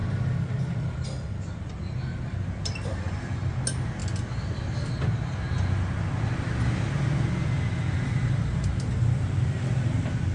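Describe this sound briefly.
Steady low mechanical hum, with scattered sharp metal clinks as a socket wrench works the bolts of an engine underside cover.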